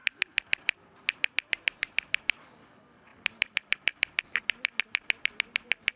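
Nuts knocked together in rapid, even taps, about eight sharp clicks a second, in three runs with short pauses between: the tapping that calls park squirrels.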